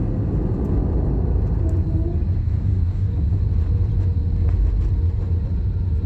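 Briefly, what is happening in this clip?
Cabin noise of an Airbus A320ceo rolling on the ground after landing.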